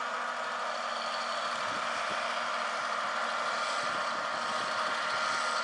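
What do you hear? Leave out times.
John Deere 4840 tractor and pull-type forage harvester chopping standing corn: a steady mechanical drone of engine and chopper.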